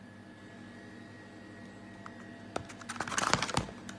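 Small objects handled and set down on a stainless steel worktop: a quick run of clicks and clatter starting after about two and a half seconds, then one sharp tap near the end, over a faint steady hum.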